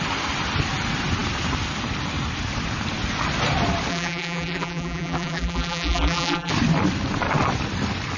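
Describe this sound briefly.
Sea surf washing over shore rocks, with wind buffeting the microphone.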